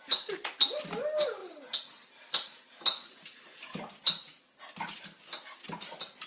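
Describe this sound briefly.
Dishes clinking and clattering at a kitchen sink in quick, irregular clicks.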